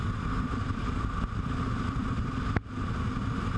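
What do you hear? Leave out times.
Motorcycle cruising at a steady highway speed, recorded on a GoPro HERO3: a constant rush of wind, engine and road noise with no change in pace.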